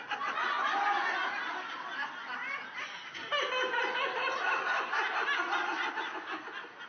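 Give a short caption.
A group of women laughing together in a laughter-yoga exercise, in several long bouts with short breaks between them.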